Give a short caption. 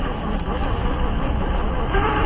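Electric motor and gear train of a Traxxas TRX-4 Defender 1/10 scale RC crawler whining as it climbs, the pitch rising and falling with the throttle, over a steady low rumble.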